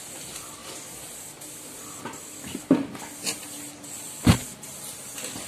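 Soft rustling of a cloth towel as a child's hands fold it, with a few short taps and knocks. The sharpest knock comes just after the middle.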